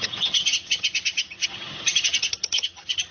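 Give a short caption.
Steel trowel scraping and tapping wet mortar on clay bricks as bricks are bedded and the joints are struck, in irregular scrapes and clicks.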